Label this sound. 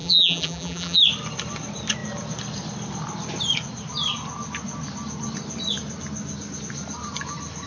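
chick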